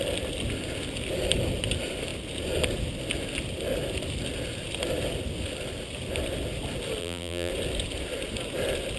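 Mountain bike rolling along a gravel track: a steady rumble of tyres on loose gravel and air noise, with a few short sharp clicks and rattles from the bike.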